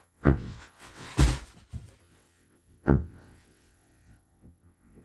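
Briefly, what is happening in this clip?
Tissue paper crinkling and rustling as it is pushed back in a shoebox.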